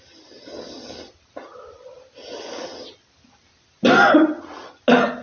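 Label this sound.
cough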